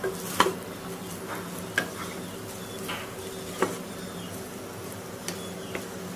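Wooden spatula stirring and turning fried rice in a frying pan, with short irregular knocks of the spatula against the pan, the loudest about half a second in. A steady low hum runs underneath.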